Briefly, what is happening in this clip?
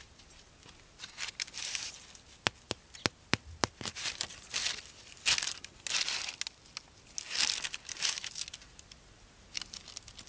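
Parchment baking paper crinkling and rustling in irregular bursts as a freshly baked loaf is handled in it.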